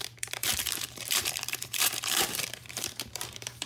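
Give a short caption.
Foil trading-card pack (2021 Panini Mosaic Football) being torn open and its wrapper crinkled in the hands.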